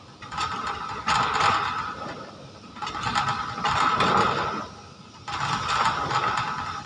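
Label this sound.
myna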